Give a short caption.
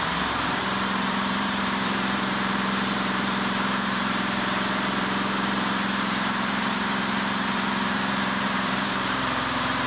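Diesel engine of a mobile horizontal band sawmill running steadily, its pitch stepping up and down a few times. Over it is a continuous hiss from the band blade cutting through the timber.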